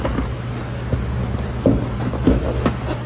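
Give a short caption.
A few short, sharp knocks or taps over a steady low hum.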